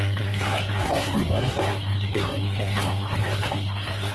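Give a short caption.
Soapy bathwater sloshing and splashing in irregular small strokes as hands scrub and rinse a wet kitten in a bathtub, over a steady low hum.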